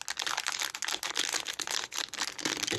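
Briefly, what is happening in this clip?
Thin clear plastic bag crinkling and rustling as it is handled and opened.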